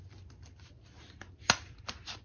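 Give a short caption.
Hands handling a desk lamp's USB cable and small plastic and metal gadgets: faint rustling and scraping with a few sharp plastic clicks.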